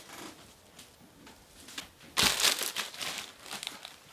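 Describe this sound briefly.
Plastic potato-chip bag being handled and crumpled: scattered crinkly rustles.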